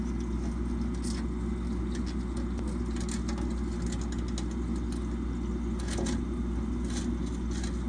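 Steady low hum of aquarium equipment, with scattered light clicks and ticks through it.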